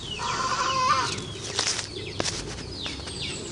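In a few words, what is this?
chicken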